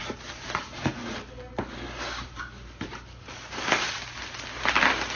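Cardboard box being handled, with a few light knocks and taps, then plastic bubble wrap crinkling as it is pulled out of the box, in two bursts about three and a half seconds in and again just after five.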